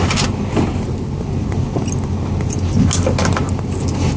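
Sharp plastic clicks and rubbing from fingers handling a plastic fidget spinner right at the microphone: a few clicks in the first second, then a pair about three seconds in.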